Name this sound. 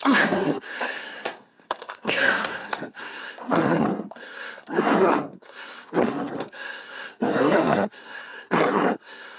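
breathing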